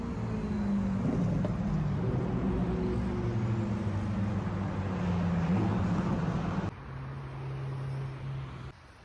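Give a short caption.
Supercar engines in short cut-together clips. First a Ferrari 458 Italia's V8 revs up and falls back as it drives past.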